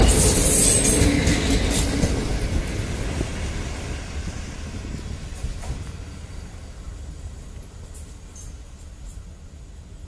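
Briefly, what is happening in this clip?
A locomotive-hauled passenger train passing close along the station track.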